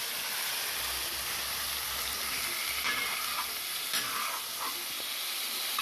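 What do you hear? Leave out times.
Mutton chops and chopped garlic sizzling in oil on a large iron tawa while a metal spatula stirs and turns them.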